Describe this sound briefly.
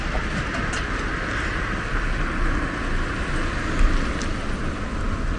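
Wind buffeting the microphone outdoors: a steady, uneven low rumble with a faint hiss over it.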